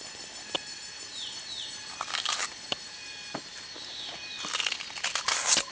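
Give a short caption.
Dry plant material crackling and rustling in short bursts as it is torn and peeled by hand, over a steady high drone of forest insects and repeated short bird chirps.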